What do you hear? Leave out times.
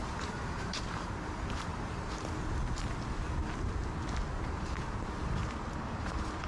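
A crow cawing.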